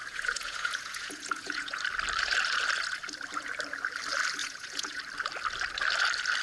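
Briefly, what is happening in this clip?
Canoe paddle strokes.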